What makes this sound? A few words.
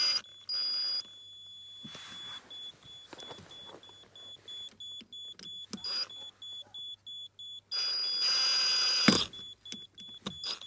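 drill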